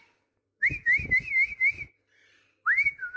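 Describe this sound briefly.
A person whistling a short tune over and over as a model for parrots to copy.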